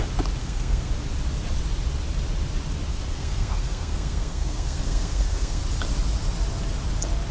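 Steady low rumble and hiss of outdoor background noise, with faint rustles and clicks as the power station is handled.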